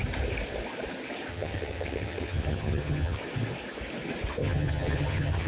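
Shallow mountain river flowing steadily over rocks, a continuous rushing of water, with irregular low rumbling bumps on the microphone, the strongest near the end.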